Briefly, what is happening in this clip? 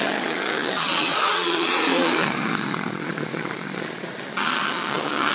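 Motocross dirt bike engines revving hard as the bikes ride past on a dirt track, the pitch climbing and dropping back again and again as they accelerate and ease off.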